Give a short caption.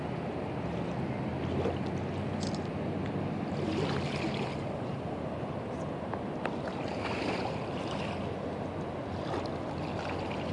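Steady rush of the flooded North Saskatchewan River flowing past submerged brush, with a few brief higher-pitched sounds over it.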